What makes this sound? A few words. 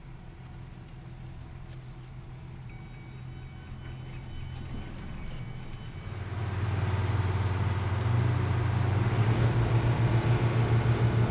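ferry engine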